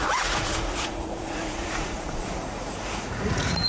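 A jacket zipper pulled once in a quick rising zip about a third of a second in. Afterwards only quiet outdoor background with a faint, steady high whine.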